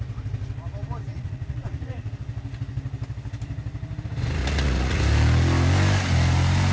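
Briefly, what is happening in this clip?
ATV engine idling while the quad sits bogged in deep mud.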